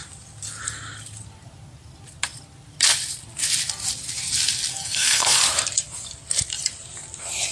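Dry rice straw and stubble rustling and crunching underfoot and under the hand, with several sharp snaps, the loudest about two and a half seconds in.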